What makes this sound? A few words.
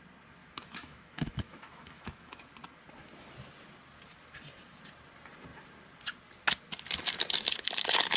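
card pack wrapper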